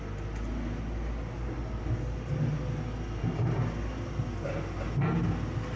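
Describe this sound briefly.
Heavy trucks running and moving through a yard: a steady low diesel rumble.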